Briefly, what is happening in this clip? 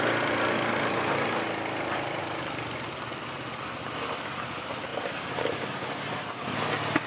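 ATV engine running, steady underneath.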